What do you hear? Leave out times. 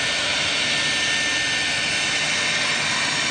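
Three-spindle CNC router running, its 4.5 kW, 18,000 rpm spindles whining steadily as they route grooves into a white panel, over a loud steady mechanical noise.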